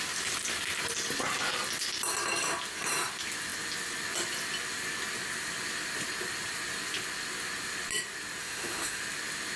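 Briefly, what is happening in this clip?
Oil sizzling steadily in a wok as onion-ring pakoras deep-fry, with a wire spider skimmer clicking and scraping against the metal wok as the fried rings are lifted out.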